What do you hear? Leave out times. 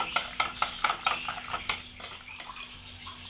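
A spoon stirring thin batter in a metal cooking pot, with rapid clicking and scraping against the pot's sides.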